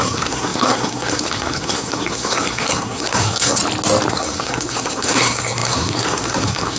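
Chicken pochero in tomato sauce simmering in a pan, a steady bubbling with a few sharp pops, the loudest about three to four seconds in.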